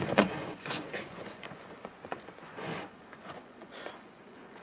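Cardboard rustling and scraping, with scattered crackles and a sharp click about half a second in, as a cardboard box lid is pushed from inside.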